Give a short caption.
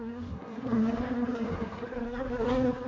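Honeybees buzzing thickly around an opened hive: a steady droning hum that swells and fades as bees fly close past.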